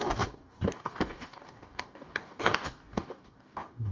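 Baseball cards being handled and shuffled by hand: scattered light clicks and rustles of card stock, with a short cluster of louder clicks partway through.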